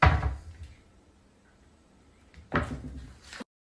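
Kitchen wall-cupboard doors banging open and shut: a sharp knock just after the start, the loudest sound, then a second, longer clatter near the end that stops abruptly.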